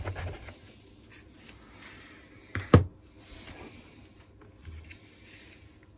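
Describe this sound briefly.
Irregular clicks, knocks and light rattles of an angle grinder's parts and plastic housing being handled and taken apart, a dozen or so separate taps.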